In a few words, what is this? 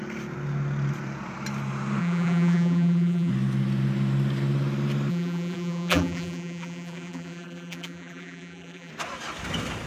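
vehicle engine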